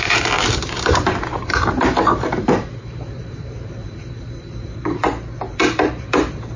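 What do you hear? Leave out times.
Screwdriver and hands working on the plastic side plate of a Zodiac TX35 robotic pool cleaner.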